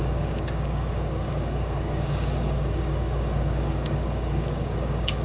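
A few faint metallic ticks of a steel hook pick working the pins inside a brass pin-tumbler lock cylinder, over a steady low hum.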